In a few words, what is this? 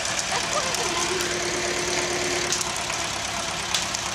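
bulldozer engine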